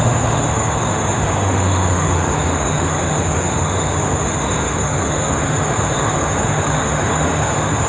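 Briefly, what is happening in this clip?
Boeing 747 jet engines running as the airliner taxis onto the runway, a steady distant rumble with a low hum that neither rises nor falls. A steady high-pitched whine runs alongside.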